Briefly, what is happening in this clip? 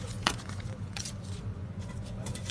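Paper euro banknotes handled and flexed, crackling and snapping sharply a dozen or so times, over a steady low hum.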